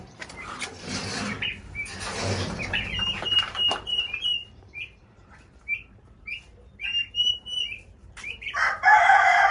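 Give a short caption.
Turkey poults peeping: thin high whistles repeated in short runs.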